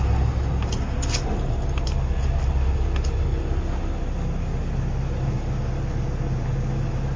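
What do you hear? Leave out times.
An engine running steadily, a low rumble.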